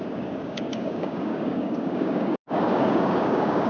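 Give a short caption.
City traffic and road noise heard while riding a bicycle, as a steady rushing noise with a low hum.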